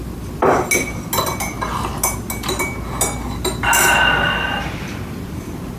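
Ceramic coffee mugs and cups clinking and knocking against each other and on a wooden table: a sharp knock about half a second in, a run of small clinks, then a ringing clink near four seconds in that fades over about a second.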